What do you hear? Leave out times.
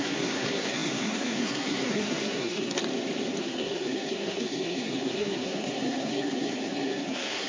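Steady outdoor background hiss.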